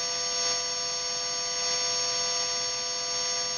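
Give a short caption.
High-speed electric motor spinning steadily at about 30,000 rpm on a test rig, giving a steady high-pitched whine made of several tones over a loud hiss.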